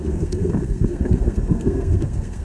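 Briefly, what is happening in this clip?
Muffled water sloshing and bubbling recorded by a camera held underwater, a dense low crackling rumble.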